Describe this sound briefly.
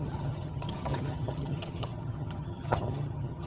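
Steady low background rumble, with a few light metal clicks and knocks as king pin parts are handled on the forklift steering knuckle.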